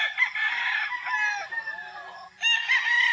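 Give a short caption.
Several gamefowl roosters crowing over one another, one crow starting as another ends, so the calls run on almost without a break.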